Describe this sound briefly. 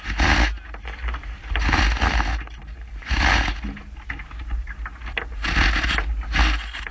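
A rope being handled on the bow of a rowing shell, close to the microphone: repeated scrapes, rubs and clicks of the line and hands against the hull.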